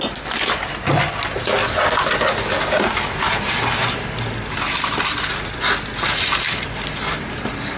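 Paper rustling and shuffling, with scattered light clicks and taps, as loose papers and ephemera are rummaged through on a tabletop. The rustling is briefly louder a little past the middle.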